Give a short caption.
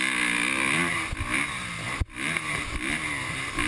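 Motocross dirt bike engine, heard from the rider's helmet camera, revving hard and backing off again and again as it is ridden around the track. Its pitch climbs and drops repeatedly, with about four louder full-throttle stretches.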